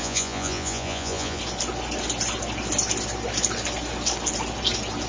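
A person chewing food quietly with the mouth closed, with small wet clicks and smacks scattered through, over a steady low hum.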